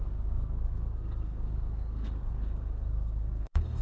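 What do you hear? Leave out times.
Steady low rumble of a car's tyre and engine noise at highway speed, heard from inside the cabin.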